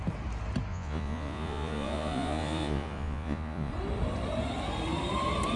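Side-by-side utility vehicle's engine running, its pitch climbing steadily as it speeds up, with a few faint knocks.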